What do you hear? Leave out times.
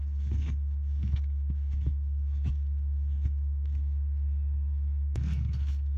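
Gas-powered ice auger engine running steadily, with scattered clicks and clatter.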